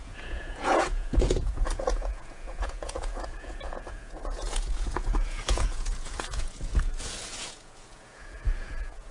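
Plastic shrink wrap being torn and crinkled off a cardboard box, with a few short rips and scattered clicks and knocks as the box is turned in the hands.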